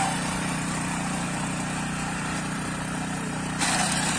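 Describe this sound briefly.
Small engine of a walk-behind wheat reaper running steadily as it cuts.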